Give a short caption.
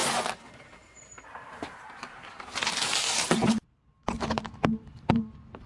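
Car tyre rolling over and crushing crunchy food on asphalt, waffle cones among it.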